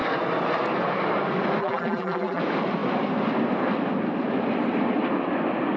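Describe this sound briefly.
A formation of military jets flying past with a loud, steady jet roar.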